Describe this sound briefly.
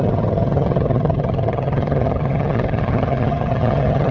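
MV-22 Osprey tiltrotor hovering low in helicopter mode, its twin proprotors giving a loud, steady, rapid beat.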